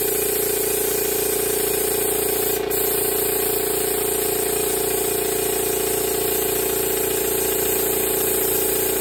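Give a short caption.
Air compressor running steadily, a constant motor hum over a hiss, supplying air to a paint spray gun.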